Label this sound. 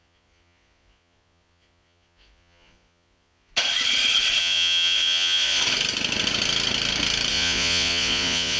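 snow blower engine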